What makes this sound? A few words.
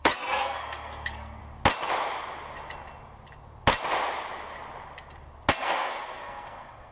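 pistol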